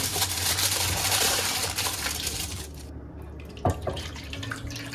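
Aluminium foil crinkling as it is pressed and folded by hand, for about three seconds. Then comes a single knock, and thick milk mixture pours from a pan into a metal loaf tin.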